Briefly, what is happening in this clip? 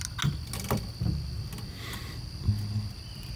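Steady, shrill drone of insects.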